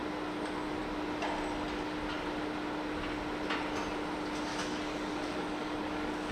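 Steady machinery drone with a constant hum, broken by a few faint metallic clinks.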